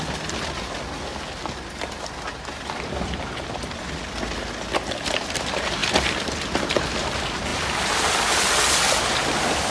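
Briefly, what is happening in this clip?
Car driving slowly over rough gravel and through brush: a steady rumble of tyres with scattered knocks and bumps, and wind buffeting the microphone.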